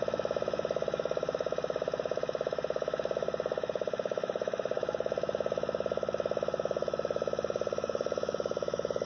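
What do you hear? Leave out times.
A fishing boat's engine running steadily as the boat travels across open water.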